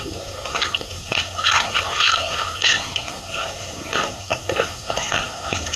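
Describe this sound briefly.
Close-miked chewing of aloo paratha, a flatbread stuffed with spiced potato, with many short, sharp, wet mouth clicks and smacks throughout.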